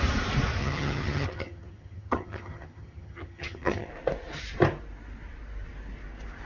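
Rain and wind hissing and rumbling outdoors, cutting off suddenly about one and a half seconds in. Then a cat claws at the edge of a cardboard box: about six short, sharp scratches of claws on cardboard over the next few seconds.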